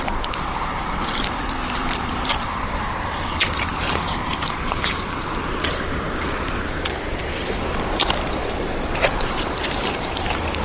river Drava, Dvorjane - feet, gravel-stones, mud, microphones